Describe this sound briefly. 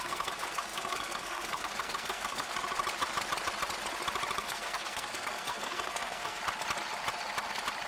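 Vintage single-cylinder stationary engines running steadily.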